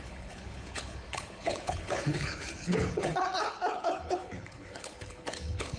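A yellow Labrador retriever making a quick run of short, pitched vocal noises, loudest about two and a half to four seconds in, while its muzzle is being rubbed.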